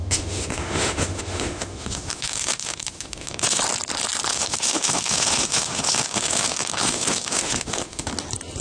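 A trading card pack's wrapper being torn open and crinkled, with the cards rustling in hand. It is a dense crackling rustle that grows louder about two seconds in and dies down near the end.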